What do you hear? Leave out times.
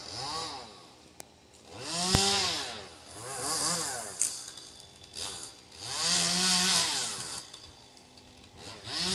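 Small chainsaw high up in a Douglas fir, revved in about six short bursts that each rise and fall in pitch, with pauses between, as limbs are cut.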